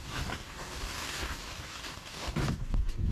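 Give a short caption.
Rustling of nylon fabric and a series of knocks and low thumps as camping gear, a sleeping pad's roll-top stuff sack among it, is picked up and handled.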